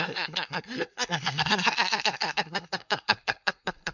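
Men laughing hard after a joke, in quick breathy pulses several times a second.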